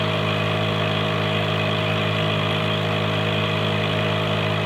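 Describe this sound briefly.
Aquarium air pump humming steadily, with the fizz of bubbles streaming up from the air stone.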